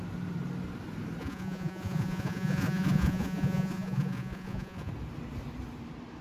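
A road vehicle's engine running past, a low hum that grows louder to a peak about three seconds in and then fades.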